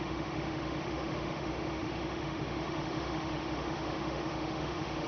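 Semi truck's diesel engine idling, a steady low throb with an even pulse.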